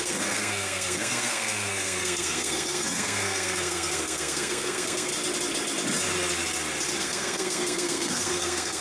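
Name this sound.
dirt bike engine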